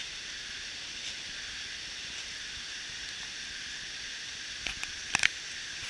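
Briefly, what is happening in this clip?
Steady hiss of a large waterfall heard up close in its spray, with light crackling and scattered sharp clicks of spray droplets striking the camera.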